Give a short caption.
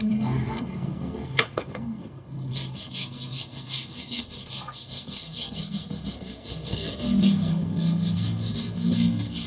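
Pork ribs sizzling in sauce in a frying pan, a steady rapid crackle, with a couple of light clicks from metal tongs against the pan.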